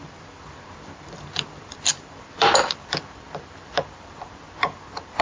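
Screwdriver working screws out of a cordless reciprocating saw's metal gearbox housing: a run of small, irregular clicks and ticks, with a louder cluster about two and a half seconds in.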